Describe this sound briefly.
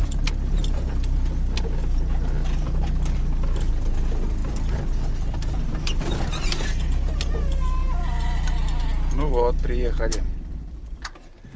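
UAZ truck's engine running steadily, heard from inside the cab as it drives along a bumpy forest track.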